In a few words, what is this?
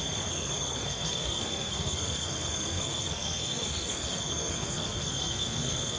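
insect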